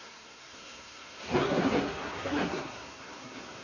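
Steady rain with a sudden thunderclap about one and a half seconds in, rumbling for about a second and a half before it fades back into the rain.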